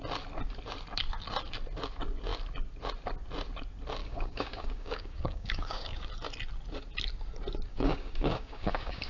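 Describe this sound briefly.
Close-miked crunching and chewing of fresh cilantro sprigs eaten off a shrimp skewer: a steady run of small crisp crunches.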